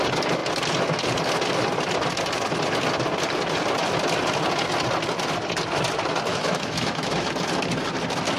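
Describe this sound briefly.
Hail and heavy rain pelting a car's roof and windscreen, heard from inside the cabin: a dense, steady patter of countless small hits.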